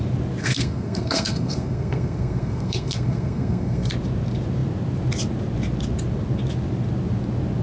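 A new condenser fan motor support being pressed into a plastic fan shroud assembly: a scatter of short, sharp clicks and scrapes from parts being handled and fitted, over a steady low hum.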